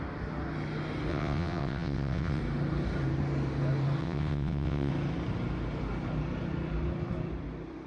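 A car engine running with a steady low hum, fading away near the end, with indistinct voices over it.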